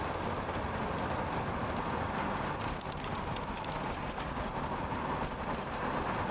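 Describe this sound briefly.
Road and engine noise from inside a moving car's cabin: a steady rush of tyres and wind over a low engine hum, with a few light knocks and rattles.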